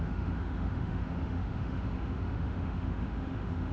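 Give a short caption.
Tsukuba Express electric train running at speed.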